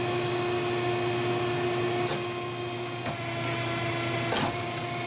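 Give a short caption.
Vertical injection moulding machine running with a steady hum.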